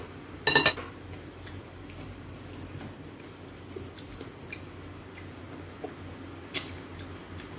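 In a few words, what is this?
spoon and bowl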